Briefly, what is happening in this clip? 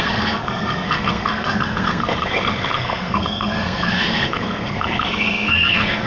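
Magnificent frigatebird breeding colony: many birds giving rapid rattling, chattering calls that overlap without a break.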